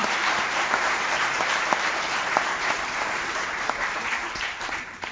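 Audience applauding, a dense steady clapping with a few sharper single claps standing out, dying away near the end.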